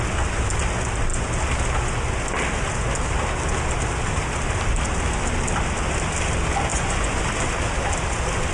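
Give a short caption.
Steady rain falling and pattering on surfaces, many small drop ticks over a continuous hiss, with a low rumble underneath.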